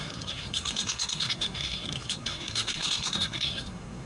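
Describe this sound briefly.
Pressed eyeshadow being scraped and crumbled out of its pot with a small metal spatula.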